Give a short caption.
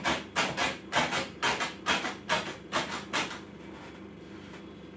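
Small hatchet chopping cabbage leaves finely on a wooden cutting board.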